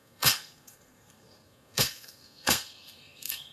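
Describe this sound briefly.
Hatchet chopping a wooden branch.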